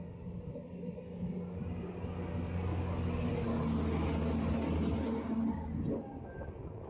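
A motor engine's steady hum, swelling about halfway through and fading again near the end.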